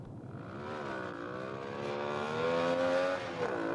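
A motor vehicle's engine accelerating: its pitch climbs steadily for about two seconds, then drops just before the end.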